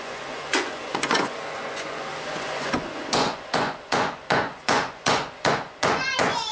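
Wooden mallet striking wood on a workbench, a few scattered knocks at first, then steady, evenly spaced blows about three a second from roughly halfway through.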